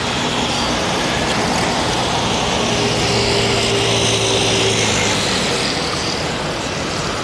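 A motor vehicle passing, its sound swelling to a peak about halfway through and then fading, with a steady low tone at its loudest, over steady street noise.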